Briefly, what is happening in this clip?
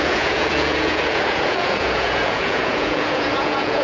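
Steady background hum and murmur of a busy cruise terminal walkway beside a docked cruise ship.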